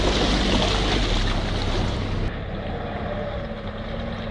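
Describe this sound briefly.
Lada Niva's engine revving hard under load as it forces through a deep, water-filled mud rut.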